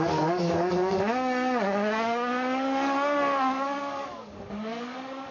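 Rally car engine accelerating hard: the pitch climbs, drops sharply at a gear change about one and a half seconds in, climbs again, then falls away as it comes off the throttle around three and a half seconds in. A short sharp crack comes just before the end.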